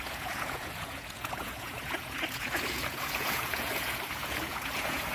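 Water splashing and lapping as mallard ducks and mute swans feed at the surface, with a run of small splashes.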